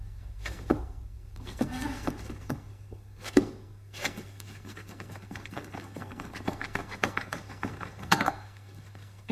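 A series of sharp knocks and clicks, the loudest about three and a half seconds in and another near the end, over a steady low hum.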